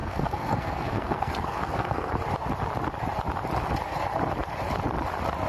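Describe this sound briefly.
Steady wind rush buffeting the microphone of a handlebar-mounted phone on a road bike riding at speed.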